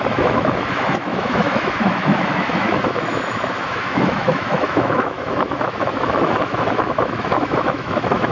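Wind buffeting the microphone over choppy sea water, a loud, uneven rush with no clear engine tone.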